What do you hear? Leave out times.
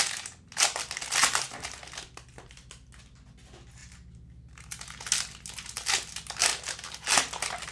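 Plastic wrappers of trading-card multi-packs crinkling as they are torn open and handled, in irregular crackling bursts.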